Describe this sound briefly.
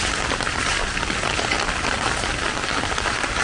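Steady rain falling: an even hiss made of many small drop impacts, with no letup.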